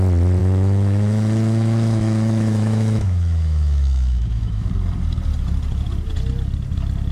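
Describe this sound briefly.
A UAZ off-roader's engine revving hard under load as it climbs a muddy slope. Its pitch rises and falls in long swells several times as the driver works the throttle.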